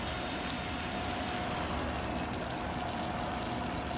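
Chicken adobo sauce bubbling in a wok, a steady watery hiss with faint small pops, over a thin steady hum.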